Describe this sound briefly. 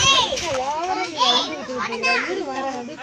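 Many children's voices chattering and shouting at once, overlapping, with high calls that rise and fall in pitch.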